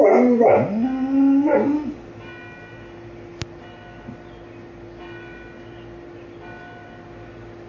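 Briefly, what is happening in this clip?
A dog howling along with church bells.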